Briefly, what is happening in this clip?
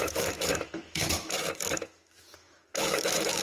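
Industrial sewing machine stitching in short stop-start bursts.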